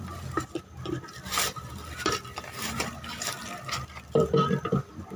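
Plastic bag rustling and hard plastic parts clicking and knocking as the filter and cover are pulled out of a handheld vacuum's clear dust bin. The clicks are scattered, with the loudest cluster about four and a half seconds in.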